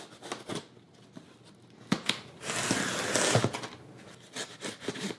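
A cardboard shipping box being opened with a small knife: clicks and scrapes as the blade works the packing tape, then a loud ripping stretch about two and a half seconds in as the tape is slit and the flaps pulled open. Rustling and clicks of the flaps and the wood-shaving packing follow near the end.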